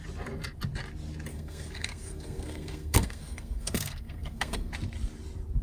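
Hands handling a car amplifier and its fittings: a run of small clicks, taps and rattles, with a sharp knock about two and a half seconds in and another about three and a half seconds in. A steady low hum runs underneath.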